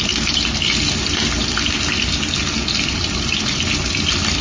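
Seasoned chicken breast strips sizzling in a frying pan with a little oil, a steady crackling hiss as more strips are laid in.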